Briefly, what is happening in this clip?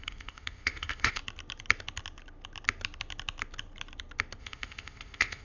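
Continuous, irregular typing on an NK65 EE mechanical keyboard with an aluminium plate, C3 Equalz Dragonfruit linear switches and GMK keycaps. The keystrokes come quick and uneven.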